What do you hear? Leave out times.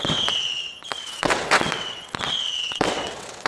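Fireworks display going off: a rapid, continuous string of bangs and crackling bursts, with many short high whistles from rockets among them.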